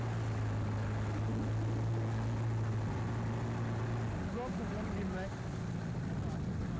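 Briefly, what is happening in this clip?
Towing motorboat's engine running steadily at speed.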